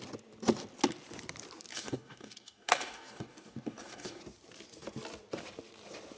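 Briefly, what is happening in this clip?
Packaging being handled as a boxed motorcycle windscreen is unpacked.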